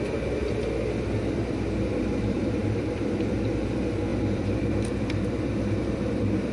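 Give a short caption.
A steady, loud, low machine drone that runs without change.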